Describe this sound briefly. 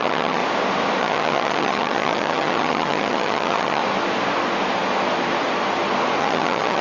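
A steady, even hiss of background noise.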